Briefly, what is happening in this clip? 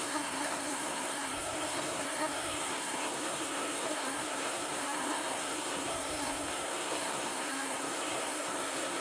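CNC lathe machining a metal part, its spindle and rotating cutting tool running steadily: a constant machine hum with a high hiss that does not change in pace or level.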